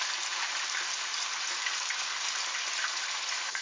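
Tuna chunks frying in a thin layer of hot olive oil over high heat: a steady sizzle with fine crackling pops.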